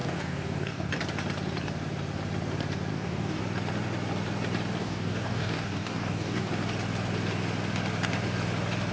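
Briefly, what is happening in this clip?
Ride-on miniature train's motor running steadily as the train carries riders along the track.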